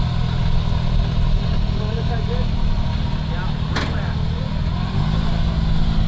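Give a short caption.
Can-Am Maverick X3 side-by-side's turbocharged three-cylinder engine running steadily at idle.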